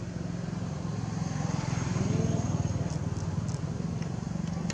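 An engine running steadily with a low, even hum, with a few faint, short, high ticks in the second half.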